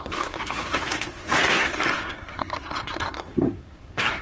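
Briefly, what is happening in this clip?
Cardboard doll box and its plastic packaging being handled and opened, with rustling, crinkling and many small crackling clicks.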